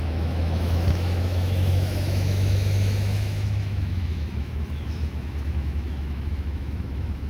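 Steady low rumble of a running motor, loudest in the first few seconds and easing slightly about halfway through.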